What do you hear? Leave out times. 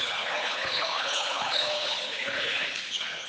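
Gymnasium ambience at a basketball game: overlapping voices of players and coaches talking and calling out in a reverberant hall, with a basketball bouncing on the hardwood floor at times.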